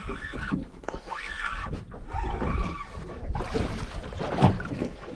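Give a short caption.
Wind buffeting the microphone and water lapping against a small boat's hull.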